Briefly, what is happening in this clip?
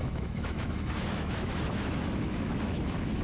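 Go-kart engine running hard at racing speed, heard from on board the kart. Wind rush over the microphone swells and fades several times.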